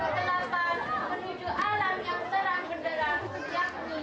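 A girl's voice speaking, overlapped by the chatter of other voices.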